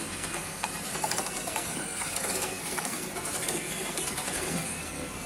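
Plastic paddle wheels of a small hand-cranked kiddie paddle boat churning and splashing shallow pool water, with irregular clicking and clatter.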